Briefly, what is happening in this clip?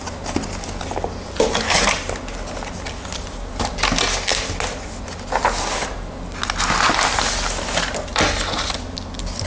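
Close-by handling noise: rustling and scattered light clicks and knocks as things are moved about, over a steady low hum.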